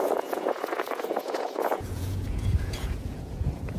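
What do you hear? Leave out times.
A small hand shovel and hands scooping and scraping loose sand out of a deep hole, in irregular strokes.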